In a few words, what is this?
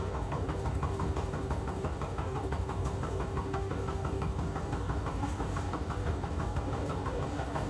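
washing machine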